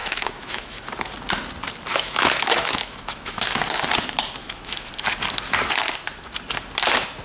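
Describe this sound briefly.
Clear plastic pocket pages of a ring-binder album being handled and turned one after another, crinkling and rustling in irregular bursts.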